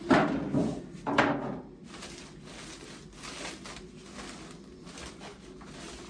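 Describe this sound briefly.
Handling sounds from yeast, water and flour work in a big steel dough-mixer bowl: scattered clicks and knocks.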